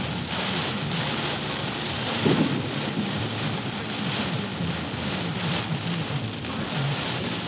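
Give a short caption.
Heavy rain drumming on a car's roof and windshield, heard from inside the car as a steady dense hiss with a few sharp ticks.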